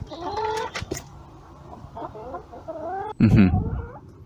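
Domestic hens clucking close to a handheld microphone: a string of short rising-and-falling calls, then a louder, lower-pitched sound about three and a half seconds in.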